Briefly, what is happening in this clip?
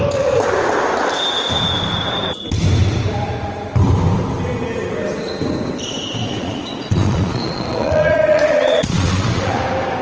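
Volleyball rally in an echoing sports hall.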